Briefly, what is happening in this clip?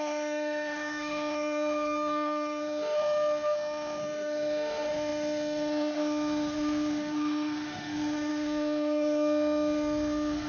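CNC router spindle running at a steady high whine while carving wood.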